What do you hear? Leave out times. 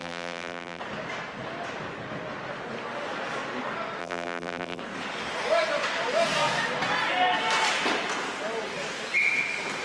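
Steady background noise of an ice hockey rink.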